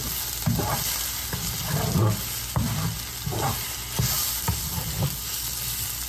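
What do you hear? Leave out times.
Plastic spatula stirring and scraping scrambled eggs with spinach and sausage around a nonstick frying pan, with irregular knocks against the pan, while the eggs sizzle steadily.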